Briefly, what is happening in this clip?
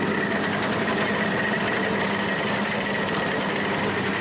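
Market crowd chatter over a steady machine hum, like a running motor or engine.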